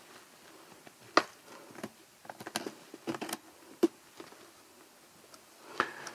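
A few faint, irregular clicks and light handling noise from gloved hands working a piston ring on a Mercedes M117 aluminium piston.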